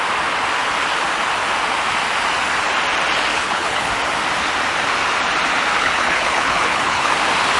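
Steady hiss of passing road traffic, car tyres on a slushy, snow-covered road, slowly growing louder toward the end.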